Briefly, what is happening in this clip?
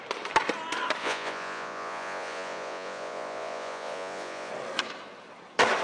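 Skateboard wheels rolling on stone paving, broken by sharp wooden clacks of the board.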